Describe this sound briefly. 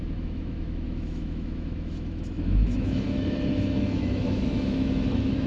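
Kobelco SK200 excavator's diesel engine and hydraulics running hard, heard from inside the cab.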